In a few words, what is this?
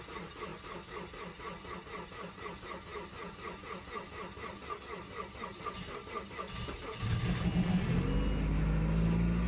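car engine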